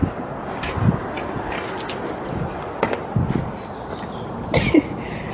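A sharp click as a car door handle is pulled, then a few scattered light knocks and rustles, about one every second or two.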